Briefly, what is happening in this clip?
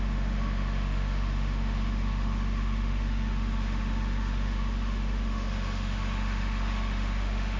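Mahindra 1626 compact tractor's three-cylinder diesel engine running steadily.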